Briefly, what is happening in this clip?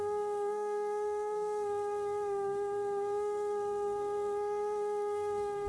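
DRQ250 Mini-D FPV quadcopter's motors and propellers buzzing at a steady pitch in flight, heard from on board with slight rises and dips as the throttle changes.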